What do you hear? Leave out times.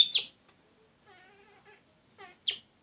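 Baby macaque calling with short, high-pitched squeals and whimpers that bend in pitch, in two bouts.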